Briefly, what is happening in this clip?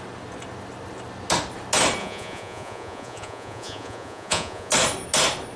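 Hand hammer striking a steel punch or chisel held against a railroad spike clamped in a vise, as the smith works the face of a lion-head spike knife. The strikes are sharp metallic blows in irregular groups of one to four, some leaving a short high ring.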